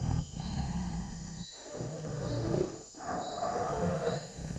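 Sound-designed big-cat roars and growls for a tiger–gorilla hybrid: three long, rough roars in a row. A faint high chirp repeats about once a second behind them.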